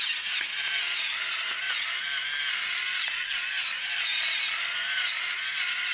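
Pepper grinder grinding black pepper: a steady, continuous grinding noise that cuts off at the very end.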